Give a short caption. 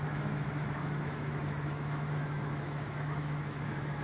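Parked Kona Ice shaved-ice truck running, a steady low mechanical hum.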